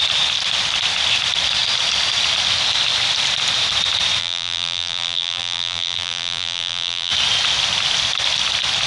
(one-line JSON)
{"title": "Lithuania, river Sventoji hydrophone", "date": "2021-09-11 13:10:00", "description": "Underwater sounds of river Sventoji. Stereo piezo hydrophone.", "latitude": "55.62", "longitude": "25.55", "altitude": "87", "timezone": "Europe/Vilnius"}